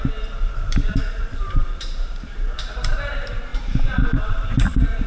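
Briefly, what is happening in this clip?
Irregular knocks and clicks of caving gear and a helmet camera bumping and rubbing against rock while a caver works along a rope, with muffled voices underneath.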